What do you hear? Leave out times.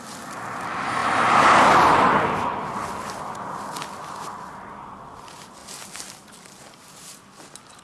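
A vehicle passing at speed on the highway.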